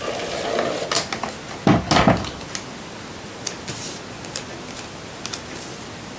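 A handheld adhesive tape runner pressed and drawn along a cardstock strip, with a few sharp clicks, then a louder clatter about one and a half seconds in. After it come faint paper handling and a few light ticks.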